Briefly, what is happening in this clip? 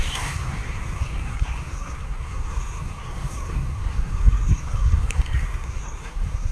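Rural outdoor ambience.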